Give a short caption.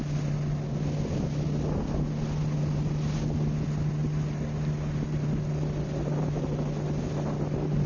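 Motorboat engine running steadily under way, with water rushing past the hull and wind buffeting the microphone.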